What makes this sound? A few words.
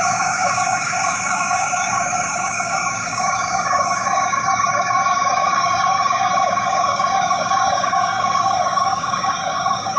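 cotton picker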